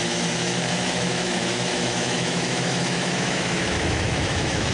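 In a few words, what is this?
engine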